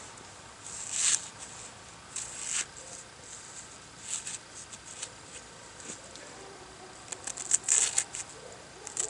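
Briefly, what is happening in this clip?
Sheath knife slicing through a peeled raw onion on a wooden stump: short, crisp cutting sounds at irregular intervals.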